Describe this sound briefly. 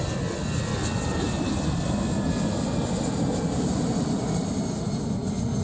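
Jet engines of an Allegiant Air Airbus twinjet at takeoff power as it climbs out: a steady loud rumble and hiss, with a faint whine falling in pitch early on as the plane passes.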